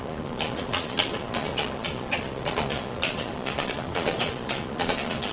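Irregular light clicks and ticks, a few a second, of tiny metal screws being nudged about in a palm with the tip of a small Phillips screwdriver.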